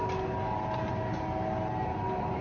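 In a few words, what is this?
restaurant ambience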